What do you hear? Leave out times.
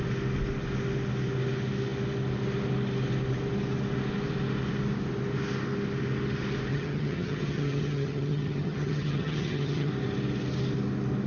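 Claas Jaguar 840 forage harvester chopping maize, a steady loud drone from the running machine with a hiss over it, alongside a tractor pulling the trailer.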